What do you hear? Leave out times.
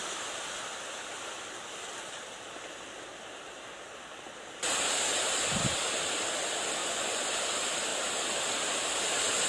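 Steady wind noise, wind rushing and buffeting the microphone.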